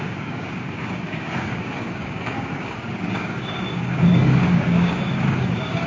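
Heavy truck engines running in street traffic, with a louder low engine stretch about three and a half seconds in. A sharp knock comes near the end.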